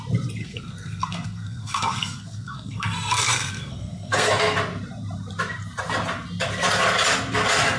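Steel spoon stirring a thin bajra-flour and buttermilk batter in a steel vessel, scraping and clinking against the sides with the liquid sloshing, in repeated strokes about once a second.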